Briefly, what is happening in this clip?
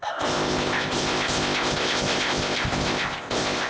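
A pistol shot dies away.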